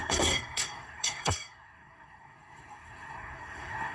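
A metal fork clinking against a ceramic bowl of beaten egg about four times in the first second and a half, the last clink the loudest.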